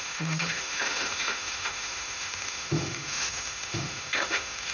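Meat and skewers sizzling on an electric grill: a steady frying hiss, with a few sharp clicks of metal tongs against the grill rack as the meat is turned.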